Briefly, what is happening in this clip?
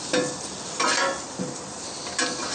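Boiled potatoes sizzling in fat on a hot grill plancha, with several short ringing clinks of a metal utensil against the pan as they are turned and seasoned.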